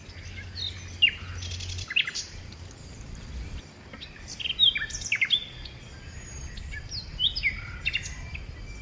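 Songbirds chirping, many short quick calls sliding up and down in pitch, scattered through the stretch.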